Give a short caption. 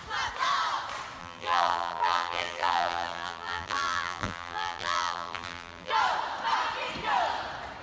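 Cheerleading squad shouting a cheer together, a string of short loud rhythmic calls.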